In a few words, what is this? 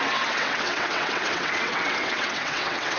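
applause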